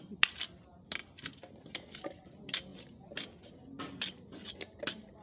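Sharp metallic clinks and taps, unevenly spaced at about one or two a second, from a long flat hand tool striking and scraping a rusty steel beam.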